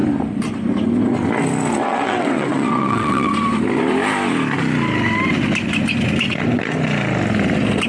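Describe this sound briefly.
Several mini bike engines running and revving at once, their pitches rising and falling across each other.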